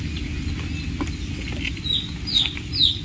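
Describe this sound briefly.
Small birds chirping in short, high, falling calls scattered throughout.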